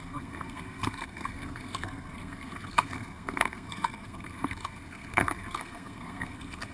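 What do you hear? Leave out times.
Creek water splashing and lapping along the hull of a paddled racing boat under way.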